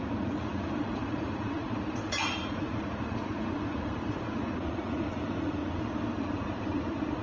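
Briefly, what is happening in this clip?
A steady low hum runs throughout.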